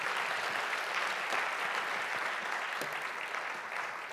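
Audience applauding, a steady clatter of many hands clapping that eases off near the end.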